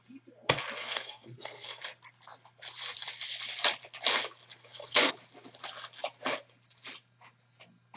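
Foil trading-card pack wrapper being torn open and crinkled in the hands: an irregular run of sharp crackles and rips, starting about half a second in.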